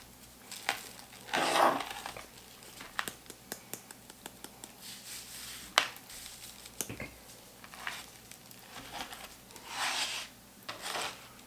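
Hands sprinkling a coarse dry rub over a raw bone-in prime rib roast and rubbing it in on a cutting board: a few short rustling patches, with scattered light taps and one duller knock.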